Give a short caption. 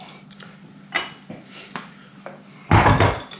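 Metal fork clinking against a glass measuring cup while stirring a liquid sauce.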